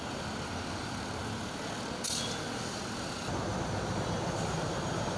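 Street traffic noise with a steady low engine hum that grows louder about three and a half seconds in, and a single short sharp click a little before the middle.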